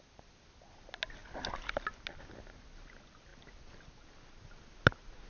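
Water splashing and sloshing for about a second and a half as a hooked bass is lifted by hand out of shallow water. About four and a half seconds in comes a sharp click, the loudest sound, with two fainter clicks after it.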